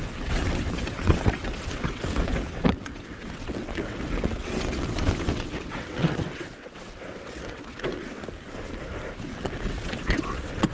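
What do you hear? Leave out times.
Mountain bike ridden down a dirt singletrack: continuous tyre noise on the trail with frequent knocks and rattles from the bike over bumps and roots, and a low rumble on the microphone.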